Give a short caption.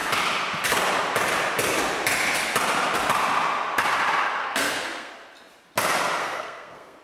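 Guitars being smashed with hammers: a dense run of loud crashing, splintering blows.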